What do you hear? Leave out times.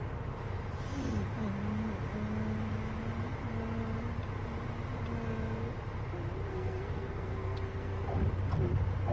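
Cabin drone of a Piper Cherokee Warrior's four-cylinder piston engine and propeller at low landing power, through the touchdown and rollout.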